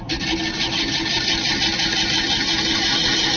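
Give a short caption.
Large woodturning scraper cutting the face of a maple disc spinning on a lathe.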